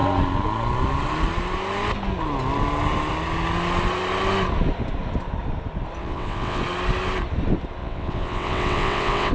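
GM Kappa roadster's four-cylinder engine pulling hard through an autocross course. It revs up in four climbs, each cut off about 1.5, 4.5, 7.2 and 9.2 seconds in as the throttle is lifted or a gear is changed.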